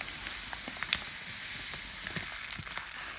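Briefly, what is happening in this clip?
Dry fine bulgur pouring from a plastic bag into a plastic storage canister.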